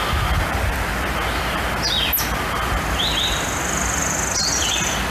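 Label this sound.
warbler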